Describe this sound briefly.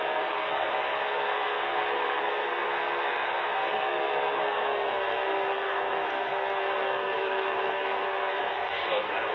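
Steady in-flight drone of the Revo trike's engine and pusher propeller in cruise: a set of even, unbroken tones.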